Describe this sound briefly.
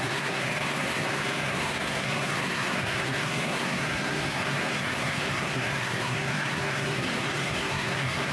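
1963 Frigidaire Custom Imperial washer in its spin, the basket whirling and throwing out the wash water while the motor and belt-drive Multi-Matic transmission run steadily.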